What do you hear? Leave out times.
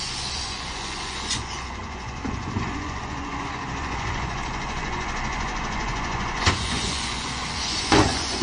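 Side-loading recycling truck working its hydraulic arm lifter, with a hiss and several clanks as the wheelie bin is emptied and set back down.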